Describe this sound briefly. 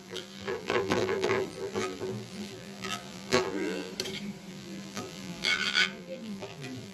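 A steel spoon stirring and scraping through frying onions and green peppers in a non-stick kadai, with irregular clinks against the pan over a light sizzle. A steady low hum runs underneath.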